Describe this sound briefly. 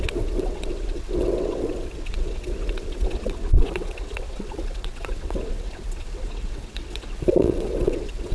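Muffled underwater sound around a submerged GoPro camera.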